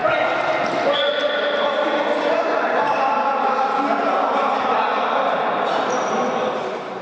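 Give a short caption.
Indoor futsal being played in a large echoing sports hall: players' voices calling out over the sharp thuds of the ball being kicked and bouncing on the hard court.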